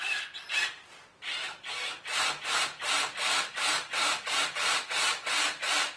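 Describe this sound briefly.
Cordless drill running a 1-1/8 inch hole saw into an aluminium intake manifold.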